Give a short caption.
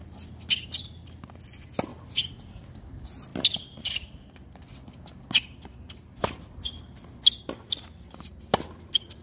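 Tennis rally on a hard court.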